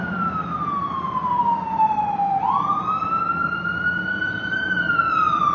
Fire Engine with Siren Passes
A siren can be heard in the distance and eventually, a big fire engine passes, siren blaring and engine roaring.
Hear all of my packs here.